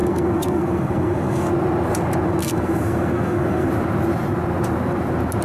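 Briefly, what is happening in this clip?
Steady cabin roar of a Boeing 737-800 in flight: airflow and engine drone.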